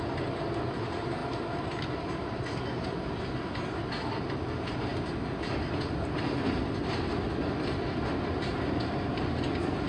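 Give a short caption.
Subway train running express at speed, heard from inside the car.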